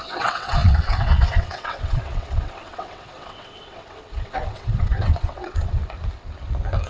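Wooden spatula stirring green chillies, ginger and curry leaves frying in mustard oil in a kadai, scraping in two spells over a light sizzle.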